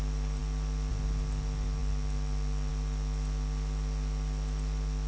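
Steady low electrical hum with an even background hiss, unchanging throughout.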